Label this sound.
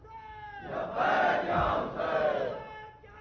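crowd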